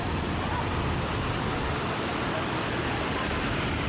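Steady rushing of a fountain's water spilling from a row of spouts into its pool, with city traffic in the background.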